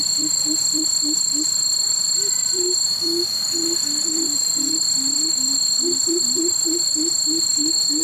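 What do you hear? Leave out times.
Coucal calling.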